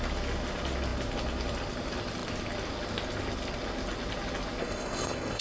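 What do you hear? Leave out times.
Soured bamboo shoot and snakehead fish curry boiling in a pot.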